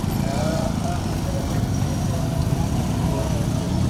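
Steady outdoor background noise of passing traffic, with motorcycle engines and faint distant voices.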